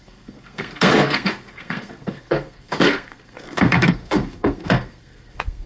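Irregular clicks and knocks of small hard plastic items handled on a desk, several in quick succession: embroidery floss being put away into plastic floss storage boxes.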